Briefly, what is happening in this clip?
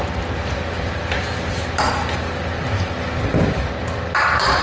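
Stainless steel bowl clinking and ringing as hands toss and mix chopped chicken shawarma meat in it.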